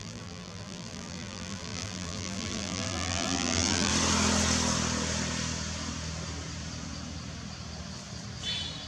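A motor vehicle passing on a nearby road: its engine grows louder to a peak about halfway through, then fades away.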